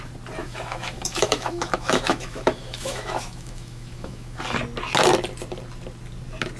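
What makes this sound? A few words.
fork on plate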